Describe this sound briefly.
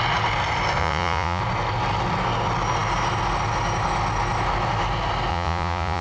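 The Mirage volcano show's steady, loud low rumble, with a wash of noise above it, as the eruption winds down.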